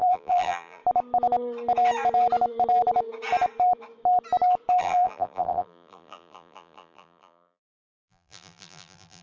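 Morse code beeps at one steady pitch, short and long, mixed with typewriter key clicks, until about five and a half seconds in. After a short silence, faster typewriter clicking starts near the end over a low hum.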